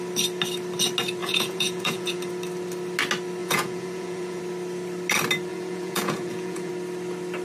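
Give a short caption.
Spatula scraping and clinking against a nonstick frying pan as butter is pushed around, with a few sharper knocks.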